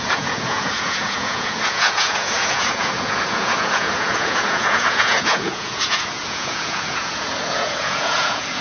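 Turbo Blaster handheld motorcycle air dryer running, a steady rushing hiss of blown air as it dries a wet motorcycle, with brief crackles now and then.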